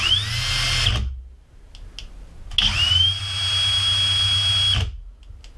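Flex 24V brushless hammer drill running free with no load, triggered twice: a short run of about a second, then a longer one of about two seconds. Each spins up with a rising whine that levels off, then cuts off suddenly. A few light clicks come in the gaps between runs.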